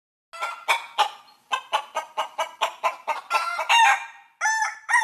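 Chickens clucking in a quick run of short calls that starts about half a second in, then louder, longer drawn-out calls near the end.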